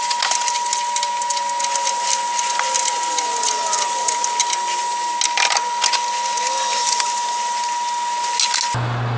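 Fast-forwarded workshop audio with a steady high tone throughout. Over it come rapid faint clicks and clinks of metal lathe tailstock parts being handled, with a few sharper clicks near the end.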